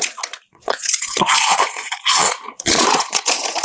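Close-up crunching and chewing of 3D Doritos Three Cheese puffed corn chips in the mouth, in irregular crackly bites with brief pauses.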